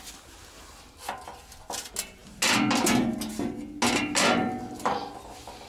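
A steel engine skid plate for a Lada Niva being struck with a metal tool. A few light knocks come first, then two loud bouts of clanging about a second and a half apart, each leaving the plate ringing with a metallic tone that fades.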